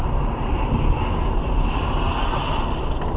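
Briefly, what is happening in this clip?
Steady low road and engine rumble inside a moving car, picked up by a dashcam on a highway.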